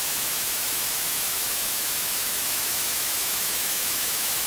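Steady, even hiss with no tones or clicks: the self-noise of a microphone preamp played back as a demonstration of its noise floor, first the dbx 286s and then a Focusrite Scarlett 2i2 audio interface's preamp.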